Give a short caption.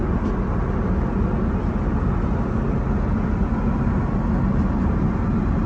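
Steady cabin noise inside an Airbus A380: a constant low rumble and air hiss.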